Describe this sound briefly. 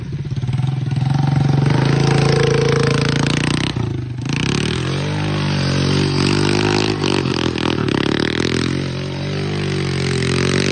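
Small youth quad with a straight-piped exhaust, revving up and down again and again as it is ridden, with a couple of brief lulls off the throttle.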